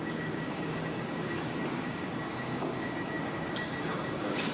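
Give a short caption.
Electric multiple-unit train beside the platform, its motors and equipment giving a steady rumble and hum.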